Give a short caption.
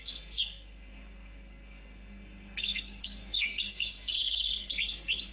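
Mozambique serin (yellow-fronted canary) × canary hybrid singing.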